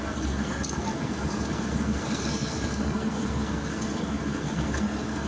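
Steady engine and road noise of a moving vehicle, heard from on board, with a low hum running throughout.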